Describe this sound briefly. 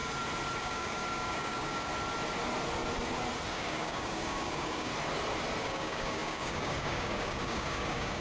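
Flux-cored arc welding: the arc burns continuously on steel with a loud, steady crackling hiss.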